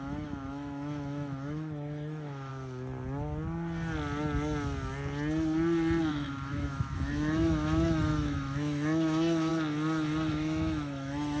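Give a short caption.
Homemade RC profile plane's 20cc engine and propeller droning in flight overhead, its pitch wavering up and down as the plane manoeuvres.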